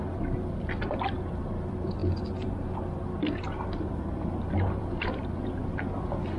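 Shears snipping through a lionfish's fin spines: several short, sharp snips at irregular intervals as the venomous spines are trimmed off, over a steady low hum.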